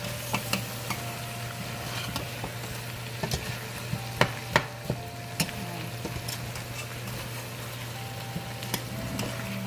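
Chicken pieces frying in their own rendered fat in a stainless steel pot, sizzling steadily while a cooking spoon stirs them and clicks and knocks against the pot, the knocks loudest about four seconds in.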